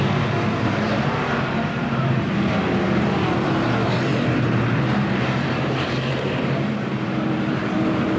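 Mega mud truck's engine running hard and loud without pause as the truck plows through deep mud.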